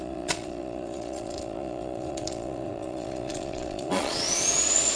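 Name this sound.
electric motor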